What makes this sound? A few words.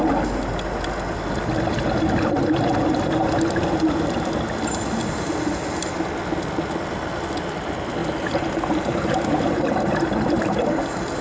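ambient soundtrack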